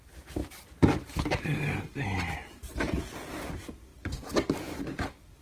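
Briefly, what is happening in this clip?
Handling noises on a tabletop: a mat being slid and laid down and things set in place, with irregular light knocks, rubs and scrapes.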